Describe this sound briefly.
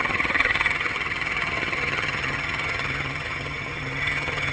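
Helicopter coming in to land on snow.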